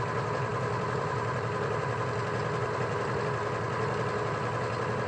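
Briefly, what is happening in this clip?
Janome overlocker (serger) running steadily at speed, stitching a rolled hem along a fabric edge: an even mechanical whir with a steady hum.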